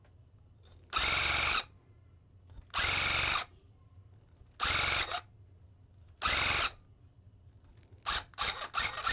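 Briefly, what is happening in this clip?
Electric rug-tufting gun punching yarn into the backing in stop-start trigger bursts.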